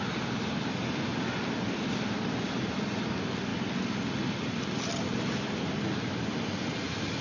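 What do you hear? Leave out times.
Steady low outdoor background rumble, even throughout.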